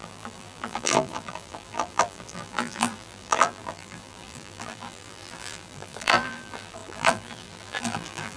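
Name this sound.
vacuum pump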